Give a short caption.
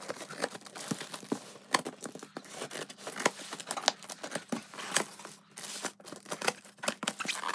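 Scissors cutting and tearing through layers of brown plastic packing tape on a cardboard box: an irregular run of crackles, rips and crinkles.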